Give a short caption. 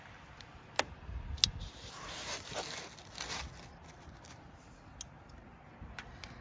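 Packed snow crunching and scraping as a hand handles drink cans set into it.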